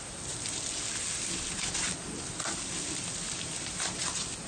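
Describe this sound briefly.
Thick cloud slime, made with expanding snow, being stretched and pulled apart by hand: faint, irregular little crackles and pops as the fluffy slime tears and folds.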